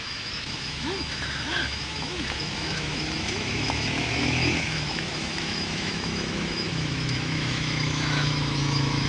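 A few short whines from a young pitbull about one and a half seconds in, then a motorcycle engine approaching, growing steadily louder over the last few seconds.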